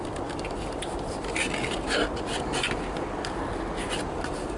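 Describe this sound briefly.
Hands handling a cardboard model-locomotive box.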